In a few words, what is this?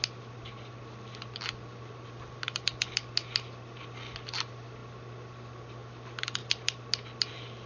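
crafting handling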